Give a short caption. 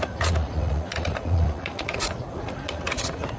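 Socket wrench clicking in quick, uneven runs as the 10 mm ignition coil hold-down bolts on a BMW M52 engine are tightened back down, with the engine off.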